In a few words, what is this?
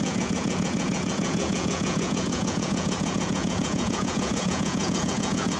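excavator engine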